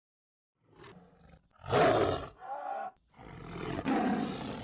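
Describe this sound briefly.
A male lion roaring.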